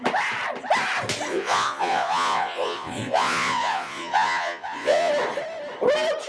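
Repeated high-pitched yelping cries, each a short wail that rises and falls, about two a second.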